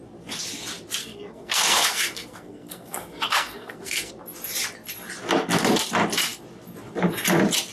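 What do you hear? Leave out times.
Green webbed folding lawn chairs being picked up and moved, with a string of clattering knocks, scrapes and rustling.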